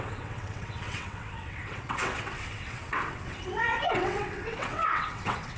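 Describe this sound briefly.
Children calling out and shouting while playing, in short bursts.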